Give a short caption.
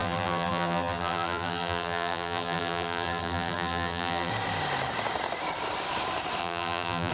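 Motor of a radio-controlled camera car running steadily with a constant whine as it drives over grass.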